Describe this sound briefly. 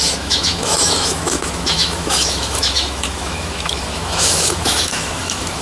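A person chewing a mouthful of food, with small clicks and smacks scattered through over a low steady hum.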